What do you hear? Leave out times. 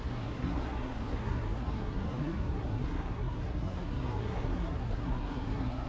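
Car driving at low speed on a paved road: a steady mix of tyre and road noise with a low engine hum, unchanging throughout.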